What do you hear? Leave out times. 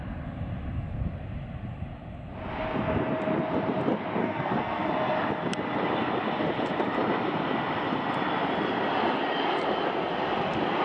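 Boeing 737 MAX 8's CFM LEAP-1B jet engines at takeoff power as it rolls down the runway.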